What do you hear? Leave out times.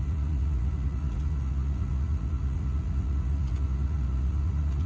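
IMT hydraulic-driven air compressor running steadily under PTO, pumping up the air tank as the pressure climbs toward its 150 psi cut-out. The truck's Cummins diesel idles beneath it.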